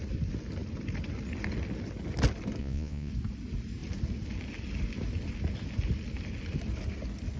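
Wind buffeting the microphone and the rumble of a mountain bike riding over a dirt trail, with one sharp knock about two seconds in.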